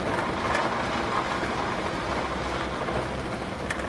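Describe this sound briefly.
A VW bus driving slowly on a gravel road, heard from inside the cab: a steady engine drone over the rumble of tyres on loose gravel, with a few sharp clicks and knocks scattered through.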